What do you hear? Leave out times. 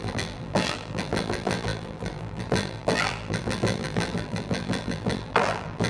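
Kitchen knife chopping peeled garlic on a plastic chopping board: a fast run of knocks with a few louder strikes, over a steady low hum.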